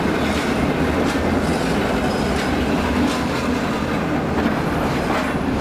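ALCO S2 diesel switcher locomotive passing close by, its turbocharged six-cylinder engine running steadily with a clatter of wheels clicking over rail joints.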